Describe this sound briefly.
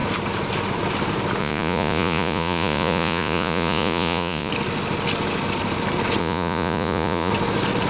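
Small petrol-engine water pump running steadily, pushing water through a hose down a hand-turned drill rod.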